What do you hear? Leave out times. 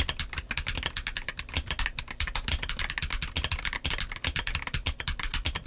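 Mechanical keyboard typing: a Monsgeek M3 TKL with stock Akko V3 Cream Yellow linear switches and Drop MT3 Cyber keycaps. A few separate key strikes come first.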